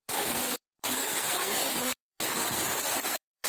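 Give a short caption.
Dense mass of harvested fish thrashing and splashing in a crowded net, a steady churning rush of water.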